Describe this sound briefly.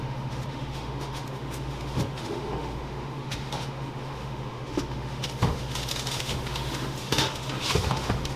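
Kitchen work with metal baking pans and utensils: scattered clinks, knocks and clatters over a steady low machine hum.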